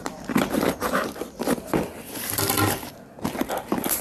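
Scissors snipping through packing tape along the seam of a cardboard parcel, a few sharp cuts with crinkling tape in between, then a louder rip of tape and cardboard as the box is pulled open near the end.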